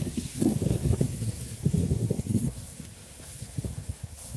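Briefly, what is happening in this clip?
Walking through a garden.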